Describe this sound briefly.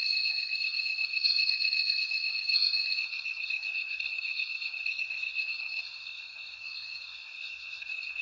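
Bell crickets singing: overlapping high, ringing trills, one steady and lower, the other higher and in short phrases that start and stop.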